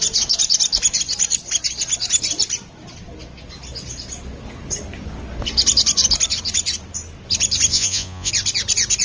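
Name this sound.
spiderhunter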